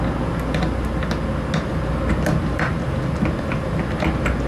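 Small, irregular clicks and ticks of a screwdriver working screws out of a Canon Rebel T6 DSLR's plastic body. The loudest click comes a little past the middle.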